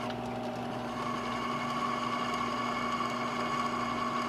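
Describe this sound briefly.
Bench drill press running, its bit drilling through a 52100 high-carbon steel knife blank: a steady motor hum with a high whine from the cut.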